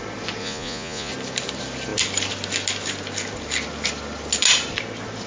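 A few light clicks and taps of a bearing race installer's driver disc being fitted to its handle, the loudest about four and a half seconds in.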